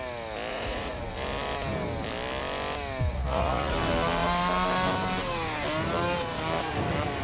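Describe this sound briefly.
Chainsaw revving over and over.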